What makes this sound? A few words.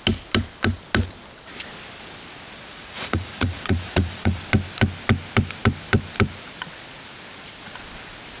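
hatchet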